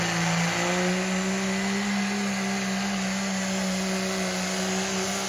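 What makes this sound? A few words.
diesel engine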